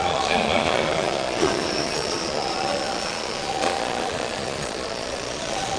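Several 1/12-scale GT12 electric RC pan cars racing on a carpet track. Their motors whine, rising and falling as the cars pass, over steady tyre and drivetrain noise.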